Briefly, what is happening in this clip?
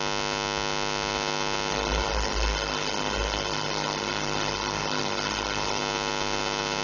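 Steady electrical mains hum, a stack of even tones with no change.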